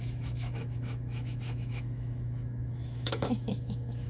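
Small razor-blade scraper scraping softened old adhesive off a varnished wooden bench seat in quick, short strokes for about two seconds, with a short louder sound about three seconds in. A steady low hum runs underneath.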